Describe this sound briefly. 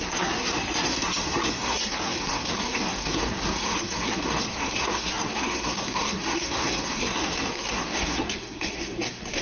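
Outdoor park exercise bike's pedal crank and flywheel turning under steady pedalling, giving a continuous mechanical whirr with a dense run of small clicks and rattles.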